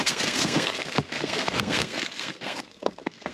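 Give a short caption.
Flexible aluminium foil ducting crinkling and rustling as it is handled and pushed out through a hole in the soffit.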